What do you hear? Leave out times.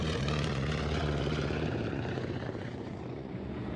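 Radial-engined propeller warbirds flying past low, one after another.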